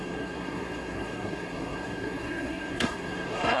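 Stadium crowd murmur, then, about three seconds in, a single sharp crack of a wooden baseball bat hitting a pitched ball for a home run, with the crowd noise swelling just after.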